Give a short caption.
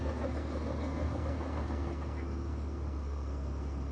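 Heavy diesel engines of earthmoving machines running under load, a steady low drone.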